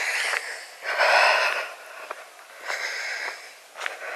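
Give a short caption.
Heavy breathing of a walker close to the microphone.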